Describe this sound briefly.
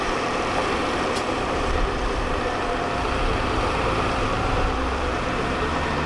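Farm tractor engine running steadily under load with field machinery working, a continuous rumble that shifts in pitch now and then.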